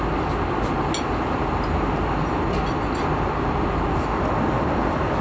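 Steady roar of airliner cabin noise in flight, engine and airflow noise heard from a passenger seat, with a few faint clicks on top.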